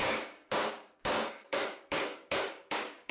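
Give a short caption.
Hand hammer striking a 1.5 mm 30KhGSA steel plate on a steel block, shaping a curved helmet piece.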